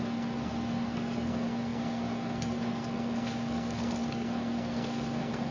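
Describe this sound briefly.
Steady mechanical hum, like a fan or air-conditioning unit running, with a few faint clicks and rustles of broomcorn stalks being handled and tied.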